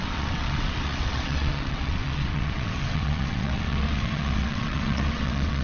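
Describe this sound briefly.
Dirt-track modified race car's engine idling with a steady low rumble.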